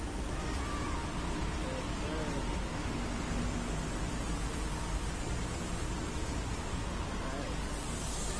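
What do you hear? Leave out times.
Spray booth ventilation fans running: a loud, steady rush of moving air with a deep rumble underneath.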